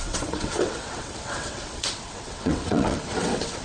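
A few faint, light clicks and knocks over quiet room tone, the loudest about three seconds in.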